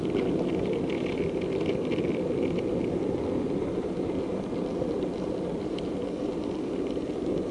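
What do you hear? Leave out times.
Model railway diesel multiple unit running along the track, a steady rumble of the model's motor and wheels on the rails, with scattered light clicks over rail joints and pointwork.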